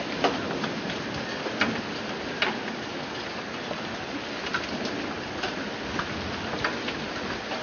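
Steady thunderstorm rain hissing, with single drops ticking sharply and irregularly on a hard surface close by, about once a second.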